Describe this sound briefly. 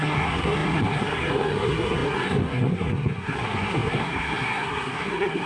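Kubota M6040SU tractor's diesel engine running steadily under heavy load while bogged down in deep mud, pulling a loaded trailer.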